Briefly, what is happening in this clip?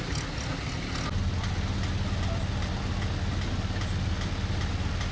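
Rushing floodwater churned by an excavator bucket, with a few voices.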